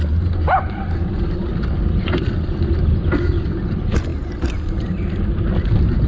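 Steady low rumble of riding a bicycle, with wind buffeting the microphone and scattered light clicks and rattles. There is a short falling squeak about half a second in.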